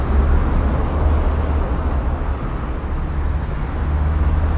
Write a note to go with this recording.
recording on a parking lot under the traffic road